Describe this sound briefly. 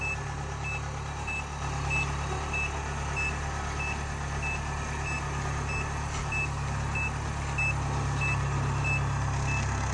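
Kubota DC-70 Plus combine harvester's diesel engine running steadily as the tracked machine reverses down loading ramps.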